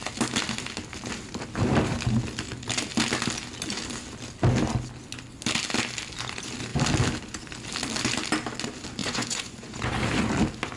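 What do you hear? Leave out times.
Blocks of Cap gym chalk crushed and crumbled between the hands, an irregular run of crunches with soft powdery grinding between them.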